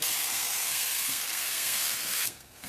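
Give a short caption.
Styrofoam packing blocks scraping against the cardboard box as they are pulled out.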